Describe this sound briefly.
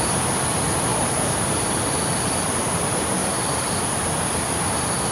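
Steady high-pitched drone of insects.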